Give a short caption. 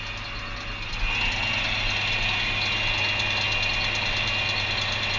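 Tractor engine running steadily under load, heard from the cab.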